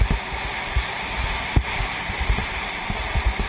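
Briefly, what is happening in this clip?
Kawasaki JS550 stand-up jet ski's two-stroke twin engine idling and puttering at low speed.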